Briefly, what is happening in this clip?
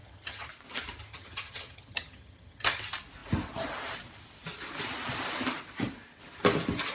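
Rustling and crinkling of bags and packaging being handled in a cardboard box as a quilt in its large storage bag is pulled out.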